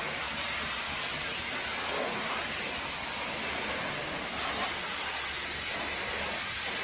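Pressure washer lance spraying water onto the stainless steel tank of a milk tanker, rinsing off the foam: a steady hiss of spray over a low, even hum.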